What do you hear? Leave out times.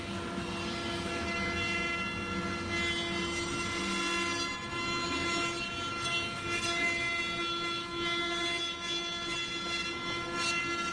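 The spindle of a 6090 mini CNC router runs with a steady high whine while its bit carves a wood relief panel, with a rough cutting noise and scattered sharp ticks.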